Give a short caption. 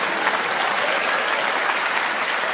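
Theatre audience applauding, a steady wash of clapping.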